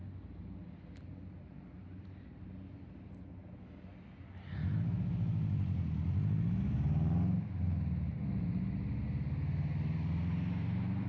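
Several U.S. Army helicopters flying over in formation: a low rotor and engine drone made of several pitches that waver and cross one another. It gets suddenly much louder about four and a half seconds in.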